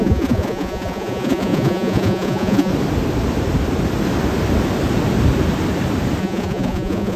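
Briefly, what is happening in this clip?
Ocean surf.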